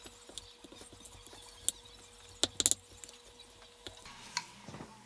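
Peeled sweet potato being mashed in a glass bowl with a wooden spoon: irregular taps and scrapes of the spoon against the glass, with a few louder knocks around two and three seconds in.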